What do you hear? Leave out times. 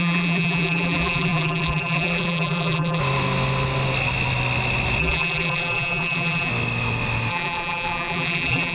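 Yamaha R1's inline-four engine heard from an onboard camera, its pitch falling and rising several times as the throttle is rolled off and on.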